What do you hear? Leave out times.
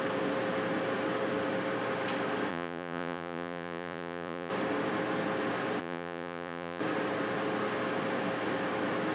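Enco gear-head metal lathe running steadily while the tool takes a power-fed turning pass along a steel bar held between the chuck and the tailstock center. A steady drone with a single steady whine runs through it.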